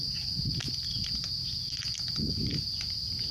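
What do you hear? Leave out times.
Plastic crinkling and clicking as a plastic bag and a clear plastic lid are handled around a plant stem, a few sharp clicks standing out, over a steady high shrill of insects.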